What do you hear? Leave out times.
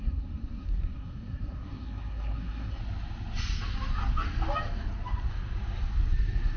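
Truck engine of a side-tipper road train running steadily.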